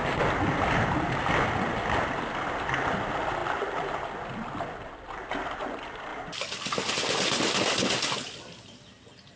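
A mallard drake and a white Pekin duck splashing as they bathe in a shallow water trough: a run of rapid splashes that slowly eases off, then a second loud flurry of splashing, and the water stops about a second and a half before the end.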